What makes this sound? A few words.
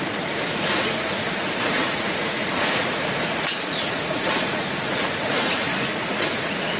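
insect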